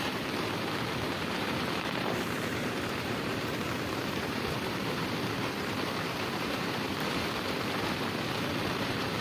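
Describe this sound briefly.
Heavy rain falling on a river's surface and the bank around it, a steady hiss.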